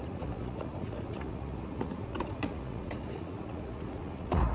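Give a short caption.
Steady machine hum of a café's coffee bar, with scattered clinks and knocks of cups and equipment being handled.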